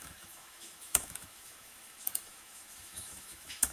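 Scattered clicks of typing on a computer keyboard, with two sharper, louder clicks about a second in and near the end.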